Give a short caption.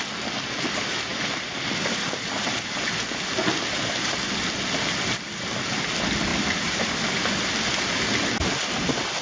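Heavy rain pouring onto a paved street and sidewalk in a downpour, a steady, dense hiss.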